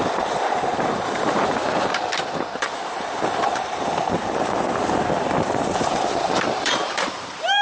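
Skateboard wheels rolling on smooth concrete, with sharp board clacks about two and a half and three seconds in and twice more near seven seconds. A short squeal with a falling pitch comes near the end.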